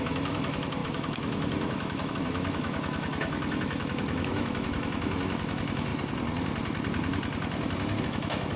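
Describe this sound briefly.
A small engine running steadily at an even pace, with no change in speed.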